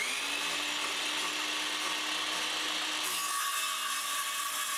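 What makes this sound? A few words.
circular saw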